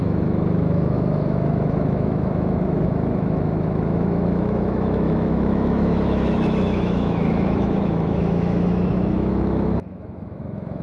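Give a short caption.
Go-kart engine running hard, close up, its pitch rising and falling as the kart speeds up and slows through the corners.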